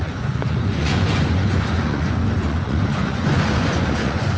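Double-stack intermodal well cars rolling past close by: a loud, steady rumble of steel wheels on rail.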